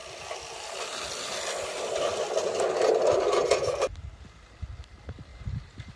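Ace Trains O gauge Pannier Tank model locomotive and its coaches running past on garden-railway track: a steady rolling noise with fine clicks that grows louder, then cuts off abruptly about three and a half seconds in. After that only faint light clicks and low thumps remain.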